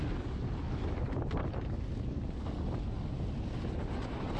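Wind rushing over the microphone of a camera riding a snow tube down a tubing hill, a steady loud rumble and hiss.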